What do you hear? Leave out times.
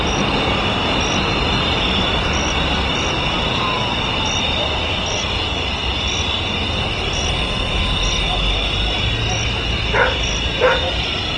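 Night chorus of crickets trilling steadily, with a faint regular pulse of higher chirps.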